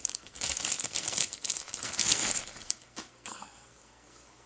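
Clear plastic wrapping crinkling and rustling as it is pulled off a new motorcycle rear shock absorber, with a couple of light knocks about three seconds in. After that the rustling stops.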